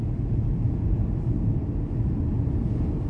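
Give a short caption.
Steady low rumble of road and wind noise inside a moving car's cabin.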